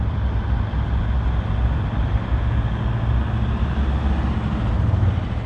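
Steady rumble of road traffic, heaviest in the low end, with no single event standing out.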